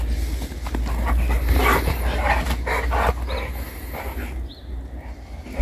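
Large mastiff-type dog panting hard during rough play, a run of quick breaths that is busiest in the middle and fades near the end, over a steady low rumble.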